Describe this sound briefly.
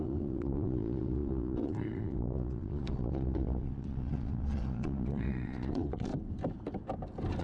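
A steady low drone of a motor running, with wind rumbling on the microphone and scattered clicks and knocks of handling.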